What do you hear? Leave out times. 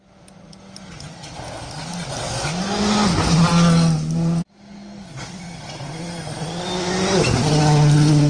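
A string of World Rally Cars driven flat out on a gravel stage, about seven passes in all. Each comes closer with its turbocharged four-cylinder engine revving up and down through gear changes and growing louder, and each is cut off abruptly by an edit.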